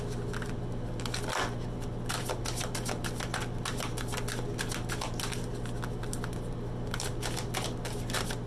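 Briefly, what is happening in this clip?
A deck of oracle cards being hand-shuffled: a fast, uneven patter of card clicks.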